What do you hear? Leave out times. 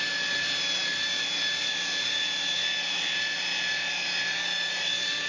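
Makita electric rotary polisher with a wool pad running at a steady speed, its motor giving a constant whine as the pad buffs a solid surface countertop to a gloss finish.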